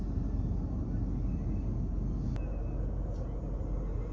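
Steady low rumble of a car heard from inside its cabin, with one sharp click about two and a half seconds in.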